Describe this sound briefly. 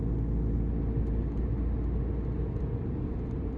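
Car driving, its engine and road noise making a steady low drone.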